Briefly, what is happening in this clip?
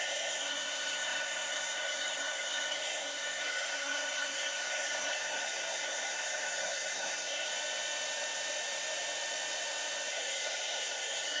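Small handheld craft heat gun running. Its fan spins up with a briefly rising whine.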